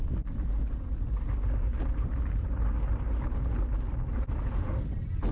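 Wind rumbling on the microphone of a moving mountain bike, over the steady noise of fat plus-size tyres rolling on a rough dirt track, with a few knocks from bumps.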